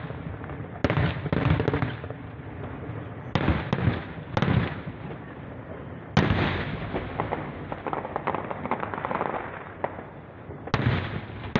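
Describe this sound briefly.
Aerial fireworks shells bursting one after another.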